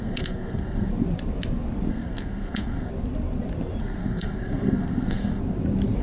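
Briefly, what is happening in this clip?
Small wood fire that has just caught, crackling with scattered sharp pops.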